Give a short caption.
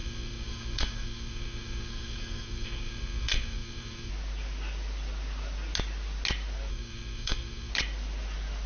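Computer mouse button clicks, sharp and separate, coming singly and in quick pairs at irregular intervals, over a steady low electrical hum.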